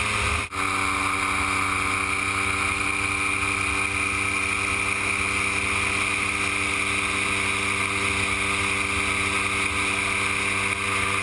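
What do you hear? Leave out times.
Gyroplane engine and propeller running steadily in flight, heard from on board with wind rush.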